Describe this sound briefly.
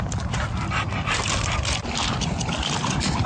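A dog panting, with scattered light crunches of paws on gravel.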